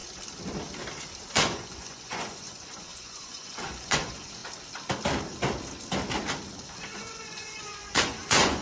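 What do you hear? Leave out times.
Irregular wooden knocks and bumps from feet and hands on a wooden ladder and plank building.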